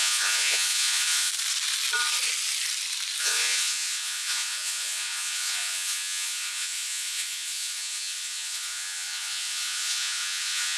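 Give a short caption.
Small prawns frying in a metal wok with a steady sizzle, stirred and tossed with spatulas that scrape and knock against the pan now and then.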